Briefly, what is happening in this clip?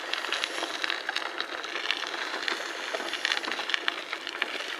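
Bicycle ridden over a loose gravel track.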